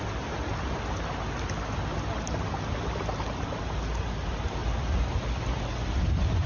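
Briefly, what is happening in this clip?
Muddy floodwater rushing across a road in a steady noisy wash, with deep rumbles swelling and fading.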